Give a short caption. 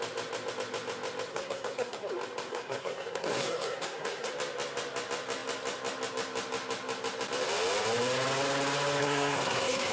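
Derbi Senda dirt bike engine doing a burnout.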